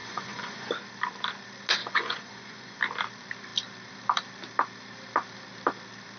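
About a dozen soft, irregular slaps and clicks of hands striking each other and the body while signing, the sharpest about one and a half seconds in, over a faint steady hum.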